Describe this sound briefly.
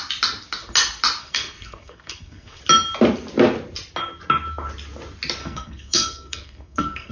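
Spoons clinking and scraping against ceramic bowls and a frying pan during a meal: scattered short knocks, some with a brief ringing clink.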